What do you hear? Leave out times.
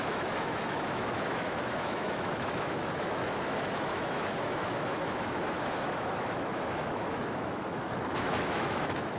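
Steady rush of wind on the microphone and road noise from a moving motorcycle.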